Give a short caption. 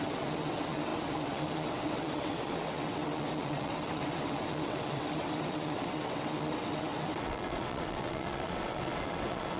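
Steady shop-floor din of a shoe factory: machinery and ventilation hum with a few faint high tones.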